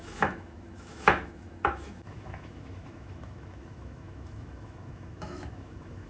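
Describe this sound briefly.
Chef's knife cutting raw chicken breast on a wooden cutting board.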